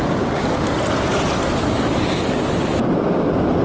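Ocean surf washing at the shoreline, a steady rush of water with wind buffeting the microphone; the higher hiss cuts off abruptly about three seconds in.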